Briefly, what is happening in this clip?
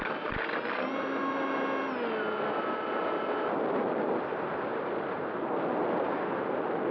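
Onboard sound of a small radio-controlled vehicle speeding over a plowed field.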